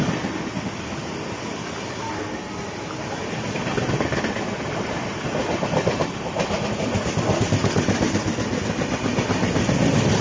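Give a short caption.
Two trains running side by side on parallel tracks, heard from inside the moving passenger train: a steady rumble of wheels on rail with the rhythmic clatter of wheels over rail joints, swelling and easing as the coaches pass.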